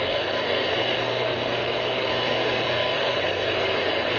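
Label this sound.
circular saw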